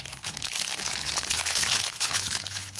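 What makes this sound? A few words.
plastic wrap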